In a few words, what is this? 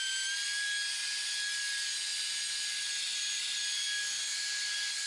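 router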